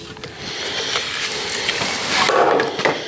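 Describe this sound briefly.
Irregular scraping, rustling and knocking as steel wall cladding and its foil insulation are worked on by hand at the top of the wall, with a few sharp knocks.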